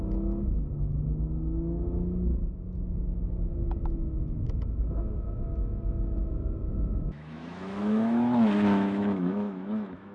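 BMW M2 Competition's 3.0-litre twin-turbo inline-six pulling under acceleration, heard inside the cabin, its note rising in pitch as the revs climb. About seven seconds in it switches to the car heard from outside, accelerating hard away with a loud, wavering exhaust note that then fades.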